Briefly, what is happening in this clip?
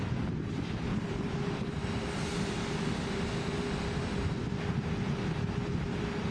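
SBB Re 420 electric locomotive standing with its equipment running: a steady low rumble with a constant hum on top.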